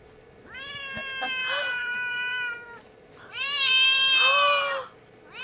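Domestic cat giving three long, drawn-out angry yowls, the middle one the loudest with a hissing edge near its end: a hostile warning at a person reaching toward her.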